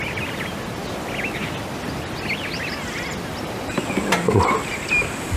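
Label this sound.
bird chirps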